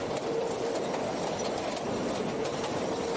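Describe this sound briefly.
W subway train running along elevated steel track: a steady rumble of wheels on rail with irregular clicks over the rail joints.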